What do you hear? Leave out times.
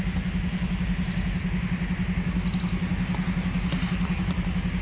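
Engine idling: a steady low hum with a fast, even pulse.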